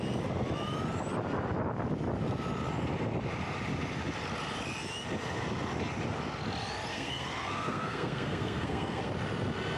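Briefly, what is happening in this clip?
Electric RC touring car heard from a camera mounted on the car itself: a steady rush of tyre and drivetrain noise on asphalt, with a motor whine that rises and falls over and over as the throttle opens and closes.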